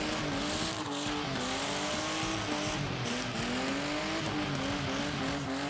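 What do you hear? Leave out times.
A small old Toyota sedan doing a burnout.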